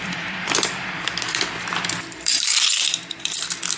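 Small items being handled and packed into a leather bucket bag: light clicks and clinks of hard objects, with one loud rustling burst about two and a half seconds in.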